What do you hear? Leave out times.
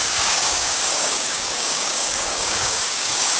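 Steady rushing hiss of skis sliding over granular spring snow, mixed with wind on the microphone.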